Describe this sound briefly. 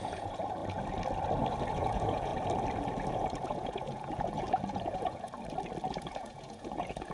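Underwater sound heard through a GoPro's waterproof housing: a steady muffled rush of water.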